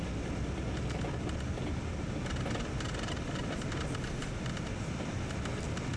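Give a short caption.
Steady rumble of a bus's engine and tyres heard from inside the cabin, with scattered rattles as it jolts along a rough road.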